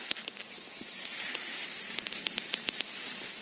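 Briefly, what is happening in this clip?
Dry harvested rice straw rustling and crackling as sheaves of stalks are handled and gathered up.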